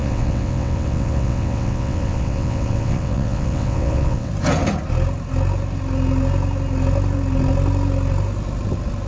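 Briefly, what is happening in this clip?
JCB 3DX backhoe loader's diesel engine running, its note strengthening and easing as the backhoe arm, stabiliser legs and loader bucket are worked.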